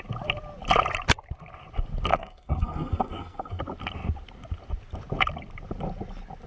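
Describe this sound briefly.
Seawater sloshing and splashing around a GoPro held at the surface, with irregular sharp knocks and clicks of water against the camera.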